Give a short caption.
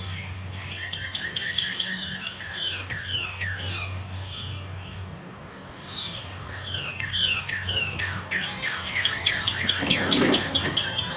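Several songbirds chirping and singing, with many quick downward-sweeping notes overlapping throughout, over a low steady hum.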